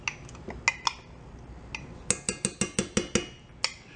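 A plastic measuring cup knocked against the rim of a stainless steel mixing bowl to shake out sour cream: scattered clinks, then a quick run of about eight taps in the second half and one more knock near the end.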